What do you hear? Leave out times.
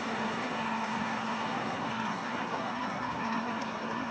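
A machine running steadily: an even rushing noise over a low, constant hum. It switches on abruptly a moment in.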